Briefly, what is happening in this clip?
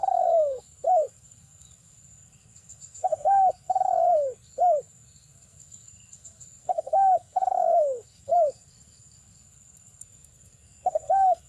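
Spotted dove (tekukur) cooing.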